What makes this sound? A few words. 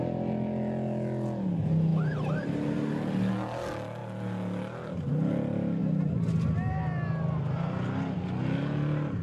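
race vehicle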